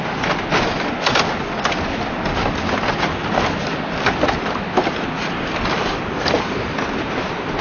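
Footsteps on a bamboo walkway: irregular knocks and creaks of the bamboo, the sharpest about a second in, over a steady hiss.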